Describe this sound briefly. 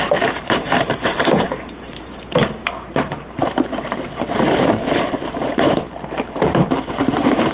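Paper mailer bag crinkling and rustling as it is handled and opened.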